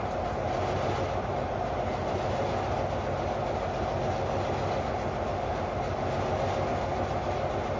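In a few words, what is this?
diesel locomotive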